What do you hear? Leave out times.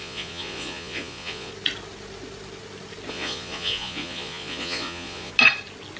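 Close-miked eating of rice in sauce: soft chewing and mouth sounds, with sharp clicks of a metal spoon on the plate.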